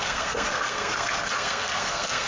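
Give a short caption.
Water running steadily from a garden hose into a mesh bag of soaked sunflower seeds in a stainless steel sink, rinsing the seeds before planting.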